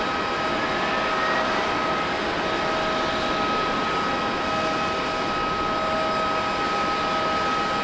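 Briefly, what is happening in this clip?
Airliner turbofan engines on the runway: a steady rush of jet noise with several high steady whines.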